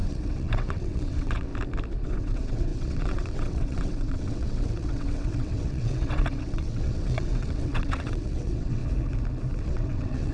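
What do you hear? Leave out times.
2006 Gary Fisher Mullet mountain bike rolling fast over a loose gravel trail: a steady low rumble of tyres on gravel and wind noise, with scattered rattles and clicks from the bike.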